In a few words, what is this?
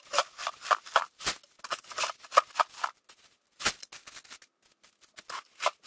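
gravel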